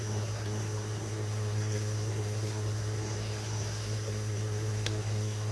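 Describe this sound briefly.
Steady low engine drone that holds level throughout.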